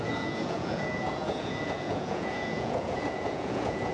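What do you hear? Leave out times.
JR East E531 series electric commuter train running past alongside the platform: a steady rumble of wheels on rail with faint, regular clicking over the rail joints. A steady high beeping sounds over it.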